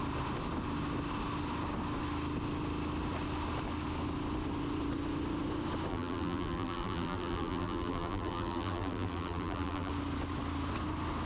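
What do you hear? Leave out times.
Triumph Scrambler 900's parallel-twin engine running through a ZARD aftermarket exhaust while cruising at a steady speed, with road noise.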